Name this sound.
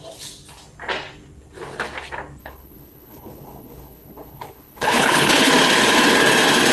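paper shredder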